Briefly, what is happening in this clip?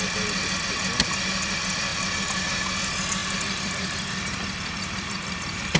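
BMW M54B25 2.5-litre straight-six petrol engine idling steadily, an engine the seller says runs unevenly.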